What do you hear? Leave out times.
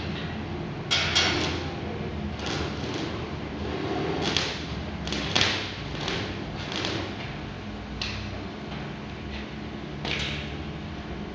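Stick (arc) welder tack-welding square steel tubing: a series of short crackling bursts as the arc is struck and held briefly at each joint.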